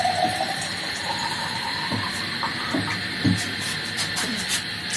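Pork pieces frying in oil in an aluminium wok: a steady sizzle with a few scattered small pops.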